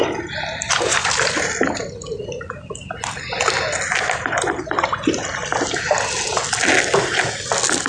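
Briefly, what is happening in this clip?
Water splashing and sloshing at the shoreline as a freshly caught tilapia is landed.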